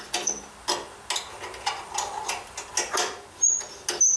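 Hand tools working in a tractor's radiator mounting bolt hole: a wrench turning a thread-chasing tap, giving about a dozen irregular metallic clicks and knocks.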